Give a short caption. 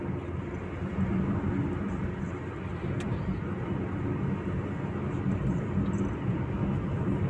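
Steady low road-and-engine rumble inside the cabin of a car cruising at highway speed.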